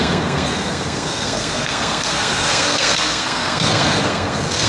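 Ice hockey play: skate blades scraping and carving the ice under a steady hiss, with a few sharp clacks of sticks, puck and boards in the second half, the loudest a little before four seconds in.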